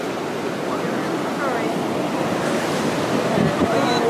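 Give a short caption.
Surf breaking and churning over rocks at the foot of a cliff: a steady rush of water, with wind on the microphone.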